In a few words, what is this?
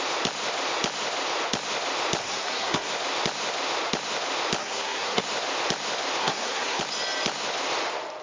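pistol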